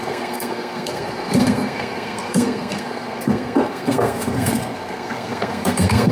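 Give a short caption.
Montlake 230 wood-burning fireplace insert being reloaded: the glass door is opened, a split log is set down onto the ember bed, and the door is shut and latched again, making a series of sharp metal clanks and wooden knocks.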